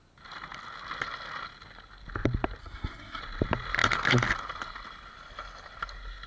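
Inline skates on 110 mm polyurethane wheels rolling along a path with a steady rolling whir. Sharp clattering knocks come in the middle, loudest about three and a half seconds in, as the wheels hit wooden boards.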